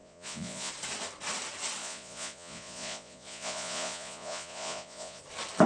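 Butter paper (baking parchment) rustling and crinkling as it is handled and pressed into a tray, with one loud thump near the end.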